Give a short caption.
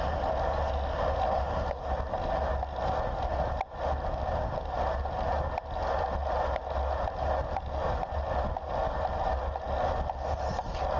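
Wind rushing over a handlebar-mounted action camera's microphone on a moving road bike, with a low rumble of tyres rolling on asphalt and frequent small knocks.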